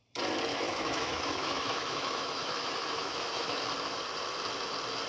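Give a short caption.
A few faint clicks.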